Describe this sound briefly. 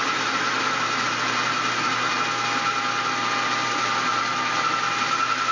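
South Bend 13-inch metal lathe running at top speed while taking a cut on a steel bar, with a steady, slightly wavering whine from its slipping motor drive belts, which are too loose.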